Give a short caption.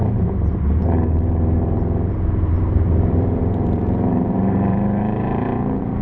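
Exhaust note of a 2016 Subaru WRX STI's turbocharged 2.5-litre boxer four, through a stock exhaust with the axle-back mufflers and the resonators deleted, heard while driving. A deep rumble, with the pitch climbing under throttle and dropping at each shift several times over.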